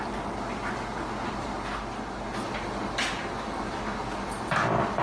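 Steady background hiss in a kitchen with a few brief clatters, one about three seconds in and a cluster near the end.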